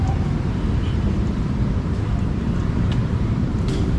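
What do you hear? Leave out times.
Steady low rumble of street traffic.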